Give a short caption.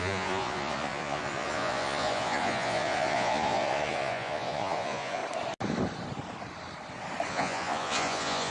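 Road traffic passing close by: cars and lorries going by one after another, each swelling and fading, with tyre hiss off a wet road surface in the first part. The sound breaks off abruptly a few times where one clip cuts to the next.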